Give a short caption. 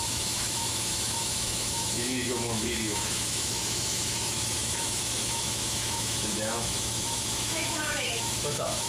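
Surgical suction running with a steady hiss over a low equipment hum, with a faint regular beep and brief murmured voices.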